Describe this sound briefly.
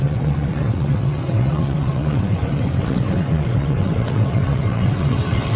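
Built LS3 V8 in a 1986 Camaro idling through its dual exhaust.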